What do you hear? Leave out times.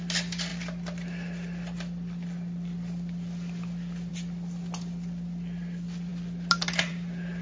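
Light metallic clicks and taps as a nut is spun by hand onto the rear suspension pivot bolt of an electric scooter.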